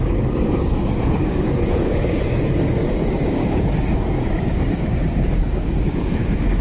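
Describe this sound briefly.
GO Transit bilevel passenger coaches rolling past at close range.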